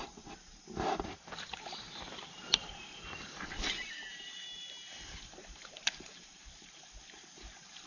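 Baitcasting reel's spool whirring briefly, about four seconds in, as a lure is cast, among a few sharp clicks and knocks of handling.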